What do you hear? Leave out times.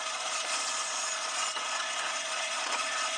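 A Ridgid bandsaw running and cutting through dense olivewood: a steady motor hum with the continuous rasp of the blade in the wood.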